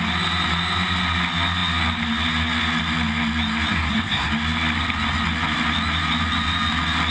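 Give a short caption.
Quadcopter motors and propellers heard through the onboard camera's microphone.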